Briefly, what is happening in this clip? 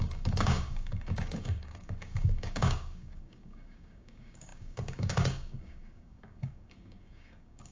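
Typing on a computer keyboard.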